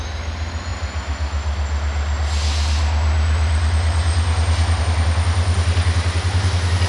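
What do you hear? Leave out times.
Diesel locomotive hauling a passenger train approaches and passes.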